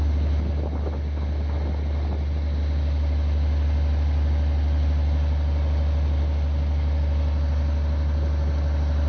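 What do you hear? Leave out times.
Fishing boat's engine running steadily at sea, a deep drone with a fainter, higher steady hum.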